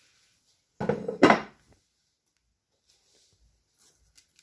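Two quick knocks about a second in, close together, as a glass bowl and dish are handled on a tabletop. Faint rustling and small clicks follow.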